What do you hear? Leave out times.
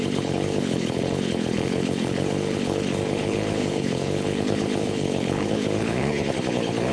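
Vintage Alpina Pro 120 two-stroke chainsaw (120cc) starting with a short burst, falling silent.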